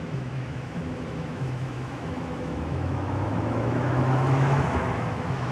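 A motor vehicle passes, its hum and rush rising to a peak about four and a half seconds in and then fading, over a steady background rush.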